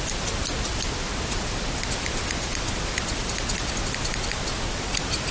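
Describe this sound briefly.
Scissors snipping hair.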